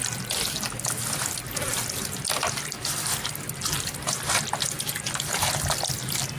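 Chicken pieces being mixed into a yogurt and spice marinade: irregular wet squelches and small clicks.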